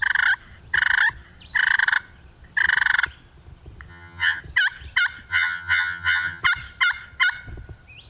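A hunter's turkey call imitating a hen: four loud, drawn-out yelps, then a quick run of about nine short yelps at roughly three a second.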